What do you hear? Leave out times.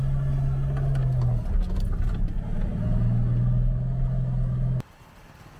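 Jeep engine droning steadily while driving on a snowy road.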